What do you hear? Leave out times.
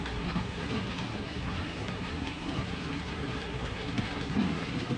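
A model train's cars rolling along the track past the microphone, a steady rolling rush of small wheels on rails.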